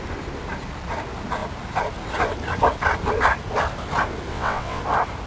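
Dogs barking and yelping in rough play: many short calls, several a second, starting about a second in, over a steady background hiss.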